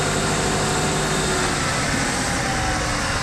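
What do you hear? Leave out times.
Diesel generator engine being shut down: it runs steadily.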